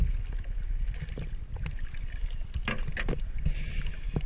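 Wind buffeting the microphone and water sloshing around a small aluminium boat. Several sharp knocks against the hull come about three seconds in as the speargun and catch are brought aboard.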